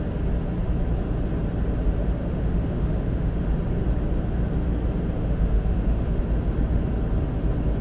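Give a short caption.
Steady tyre and engine noise heard inside a car's cabin cruising at about 60 km/h, with three short sharp knocks.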